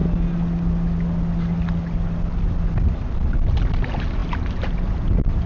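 Steady drone of a boat motor over heavy wind rumble on the microphone; the motor's hum fades about two and a half seconds in, leaving the wind rumble and a few light knocks.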